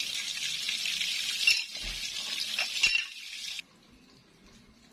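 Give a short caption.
Water gushing out of an opened water supply pipe where the joint has been undone, splashing down the wall onto the floor.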